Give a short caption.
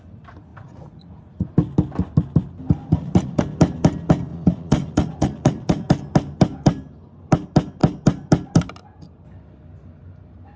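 Rusty steel hedge-shear blade clamped in a bench vise being scrubbed by hand with a wire brush.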